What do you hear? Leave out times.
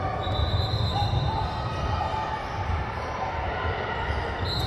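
Basketball game sounds in a large gym: a basketball bouncing on the hardwood court, with indistinct voices of players and spectators throughout.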